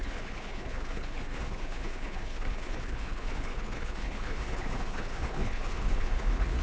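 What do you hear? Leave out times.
Heavy rain beating on a car, heard from inside the cabin, over a steady low rumble from the car.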